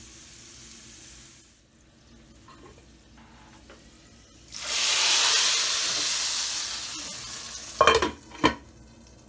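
Sliced garlic and whole dried red chillies frying gently in oil, then the hot tempering oil poured onto the cooked daal: a loud sizzle that dies away over two or three seconds. Three sharp metal clanks follow as the steel lid goes on the pot.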